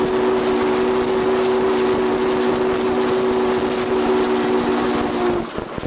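Norfolk & Western 611's chime steam whistle blown in one long, steady chord of several tones, cutting off about five seconds in. Steady running noise of the steam locomotive underneath.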